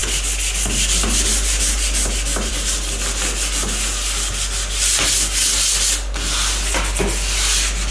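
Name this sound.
sandpaper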